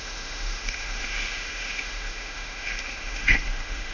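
Fast river current rushing and gurgling around a landing net held in the water, with a low rumble underneath. A brief thump comes near the end.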